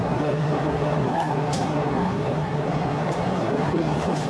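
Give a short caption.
Sanyo Electric Railway electric train running at steady speed, heard from inside the front car: a constant rumble with a steady whine, and scattered sharp clicks from the wheels.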